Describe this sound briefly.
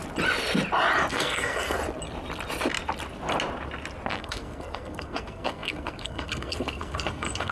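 Close-up eating sounds: wet chewing, lip smacking and small clicks as a chicken leg piece in green masala is bitten and eaten by hand.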